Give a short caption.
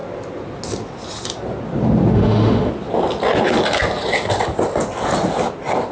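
Cardboard shipping box being opened by hand: packing tape slit and pulled, with the cardboard scraping and crinkling.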